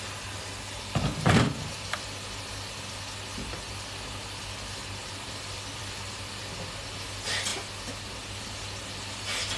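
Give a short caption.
Pork pieces frying in a stainless steel pot over a gas burner: a steady sizzle with short sharp pops scattered through.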